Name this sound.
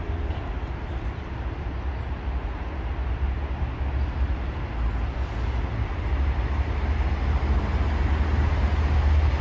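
background rumble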